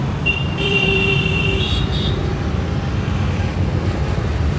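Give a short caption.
Street traffic rumbling steadily, with vehicle horns honking.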